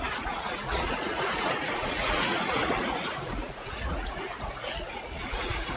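Choppy sea water slapping and washing against the shore: a steady rushing noise.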